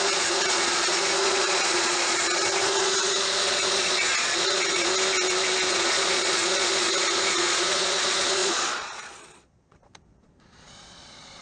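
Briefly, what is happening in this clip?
Angle grinder with a cutoff wheel cutting steel angle iron: a loud, dense grinding with the motor's steady whine dipping briefly over and over as the wheel bites under load, stopping abruptly.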